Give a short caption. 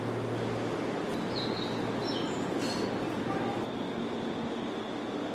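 Electric commuter train pulling out of the station and running past: a steady rumble of wheels and running gear over a low hum.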